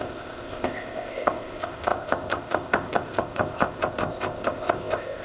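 Chef's knife chopping a small red onion on a plastic cutting board: a few separate knocks of the blade on the board, then a fast, even run of strikes, about six a second, that stops shortly before the end.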